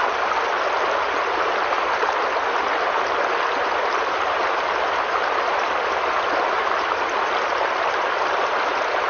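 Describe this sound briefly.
Small rocky stream running steadily down a short cascade over stones into a shallow pool: an even, continuous rush of splashing water.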